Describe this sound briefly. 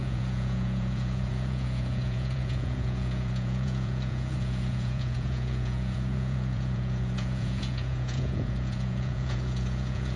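ODB LCT600 trailer-mounted leaf vacuum running steadily under load, its engine and fan making a loud, even drone with a constant rushing hiss. Scattered ticks come from very dry leaves being sucked up the hose and blown through the impeller into the truck.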